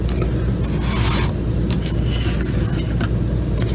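1985 Topps baseball cards being handled: a few soft rubbing swipes of card stock sliding against card stock, with faint clicks, over a low steady hum.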